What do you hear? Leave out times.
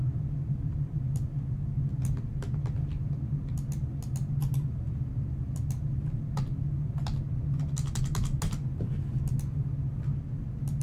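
Computer keyboard typing and clicking in irregular bursts of keystrokes, over a low steady hum.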